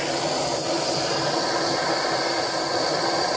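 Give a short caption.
Small gas torch flame hissing steadily while it heats flux on a silver watch case before soldering.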